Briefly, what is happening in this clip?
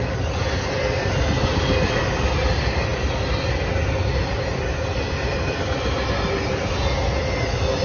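Norfolk Southern intermodal freight cars rolling steadily past, carrying containers and trailers: a continuous rumble of steel wheels on rail. Faint steady squealing tones from the wheels ride over it.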